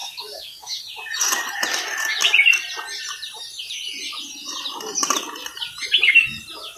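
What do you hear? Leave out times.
Birds chirping and calling in the background: many short, high calls throughout, with a few louder calls scattered through.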